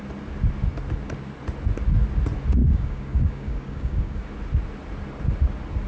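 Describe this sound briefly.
Irregular dull, low thumps of typing on a computer keyboard, heard mostly as knocks through the desk, over a steady low electrical hum.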